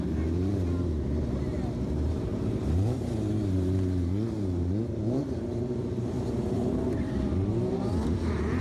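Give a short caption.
Sport motorcycle engines revving up and down over and over, each rev a rising and falling whine over a steady low engine drone.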